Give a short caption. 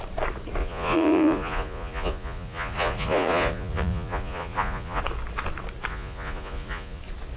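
Close-miked mouth sounds of a person chewing pesto spaghetti and glass noodles: many small wet clicks and smacks.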